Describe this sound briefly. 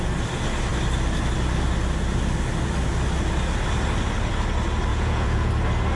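Peterbilt semi truck's diesel engine running at low speed as the truck creeps forward, heard from inside the cab: a steady low drone.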